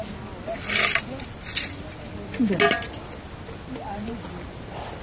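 Metal cookware clinking once, sharply and with a short ring, just before three seconds in. Two brief scuffing noises come before it, as the metal baking sheet and dishes for flatbread are handled.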